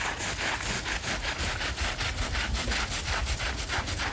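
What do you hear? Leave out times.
Long-handled scrub broom scrubbing a wet, soapy rug in quick, steady back-and-forth strokes: a rhythmic wet rubbing and scraping over the pile.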